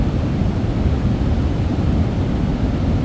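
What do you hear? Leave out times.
Waterfall below the Cleveland Dam plunging into the canyon pool: a loud, steady rush of falling water, heaviest in the low end, with no change throughout.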